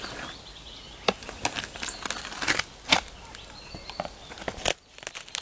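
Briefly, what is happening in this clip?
Birch bark being pried and peeled away from the trunk, with a run of dry crackling, snapping and rustling as the sheet comes loose and is worked around the tree.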